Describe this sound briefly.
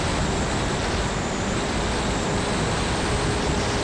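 Loud wind rush over an onboard camera on a Multiplex Funjet RC plane, with the steady whine of its electric pusher motor and propeller wavering slightly as it flies low.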